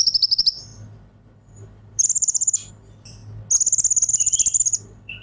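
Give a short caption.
Male Van Hasselt's sunbird (the 'kolibri ninja') singing persistently.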